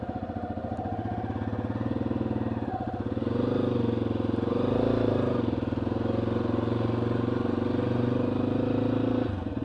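Yamaha XT250's single-cylinder four-stroke engine running as the bike rides off at low speed, with a steady pulsing beat. It gets louder about three seconds in and drops back briefly near the end.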